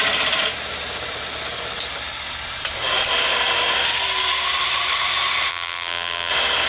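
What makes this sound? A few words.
power saw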